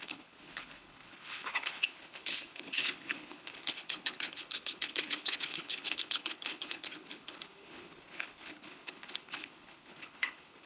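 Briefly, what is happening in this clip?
Hand-tool work on a Makita TD021D impact driver's spindle in a bench vise: scattered metallic clicks and taps.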